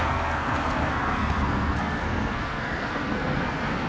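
Steady city traffic noise, heaviest in the low end.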